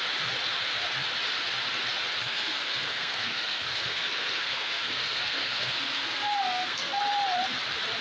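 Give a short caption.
Heavy rain pouring onto a street, roofs and puddled road, a steady even rush.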